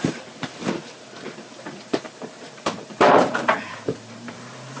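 Basketball dunk: a few light knocks, then a loud clatter a little over three seconds in as the ball is slammed through the hoop, rattling the rim and backboard briefly.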